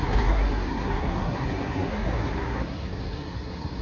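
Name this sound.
tram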